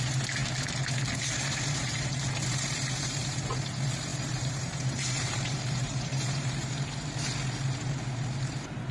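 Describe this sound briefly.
Pieces of steamed patrode sizzling as they fry in hot oil with cumin seeds in an iron kadhai.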